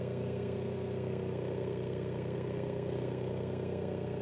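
Kawasaki Ninja 250 parallel-twin motorcycle engine idling steadily, warmed up, while its two carburetors are being synchronized.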